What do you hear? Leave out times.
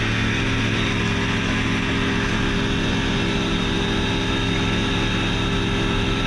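Rotax 912 iS Sport four-cylinder aero engine and propeller of a light amphibious aircraft droning steadily in flight, heard from inside the cockpit.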